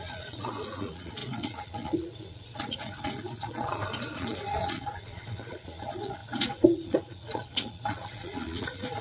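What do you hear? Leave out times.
Dishes being washed by hand at a kitchen sink: water running and splashing, with frequent short clinks of dishes and utensils.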